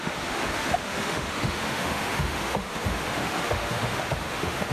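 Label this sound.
creek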